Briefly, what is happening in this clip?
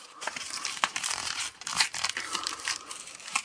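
A foil Pokémon booster pack and its plastic blister packaging being torn open and crinkled by hand.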